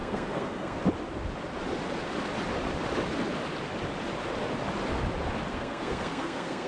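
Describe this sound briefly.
Rushing whitewater of a creek rapid heard close up from a kayak, with wind buffeting the camera microphone and occasional short splashes.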